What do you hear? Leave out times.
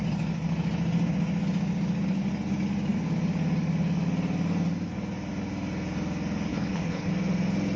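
Big cruiser motorcycle with a modified exhaust running loudly at a steady, raised engine speed for a stationary exhaust-noise test.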